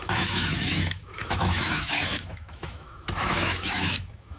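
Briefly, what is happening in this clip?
A small paint scraper scraping frost off the inside of a windshield.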